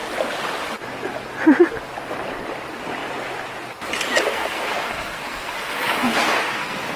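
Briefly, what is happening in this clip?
Small waves washing on a sandy shore, a steady hiss of surf and wind.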